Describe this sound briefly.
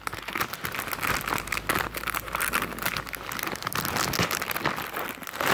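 Plastic wrapping on a box of chocolates crinkling and tearing as it is handled and peeled off by hand, with a couple of sharp clicks.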